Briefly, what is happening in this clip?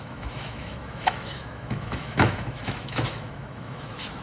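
Cardboard kit box and paper instruction sheet being handled: scattered short rustles and scrapes.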